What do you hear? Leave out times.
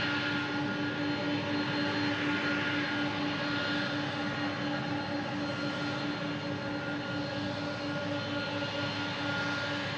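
Boeing 767-300ER's twin turbofan engines at taxi power, a steady jet whine made of several held tones over a rushing noise, with a strong low hum.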